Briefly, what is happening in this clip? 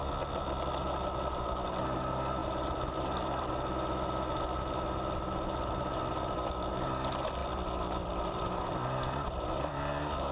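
1980 Suzuki TF185's two-stroke single-cylinder engine running while riding, its pitch rising and falling repeatedly as the throttle is opened and eased off over the dirt track.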